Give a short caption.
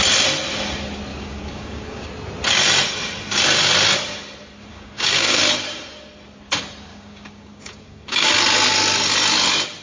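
Workshop machinery noise: a steady low hum with about ten irregular short bursts of power-tool noise.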